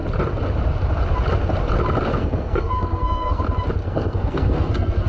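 Motorcycle riding over a rough road, heard through a helmet-mounted GoPro: steady wind rumble on the microphone and the engine running, with scattered knocks.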